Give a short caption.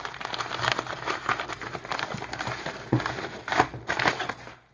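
Kraft paper mailer envelope crinkling and rustling.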